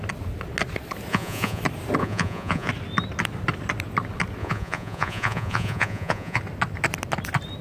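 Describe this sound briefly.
Hooves of a sorrel Welsh/Quarter Horse mare clip-clopping on a paved path at a slow walk.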